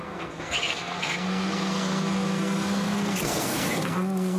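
Škoda Fabia Rally2 rally car's turbocharged four-cylinder engine at high revs, approaching and passing flat out on a gravel stage, with gravel and tyre noise. The engine note holds steady, dips briefly about three and a half seconds in, then picks straight back up.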